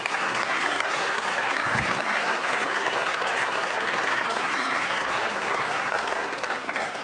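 Audience applauding at length, a dense steady clapping that thins out over the last two seconds into a few scattered claps.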